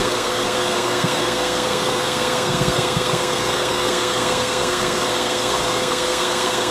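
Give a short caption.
Hot air rework station blowing at its highest air and temperature setting: a steady rush of air with a steady hum under it, as it heats a chip to melt stubborn lead-free solder for removal.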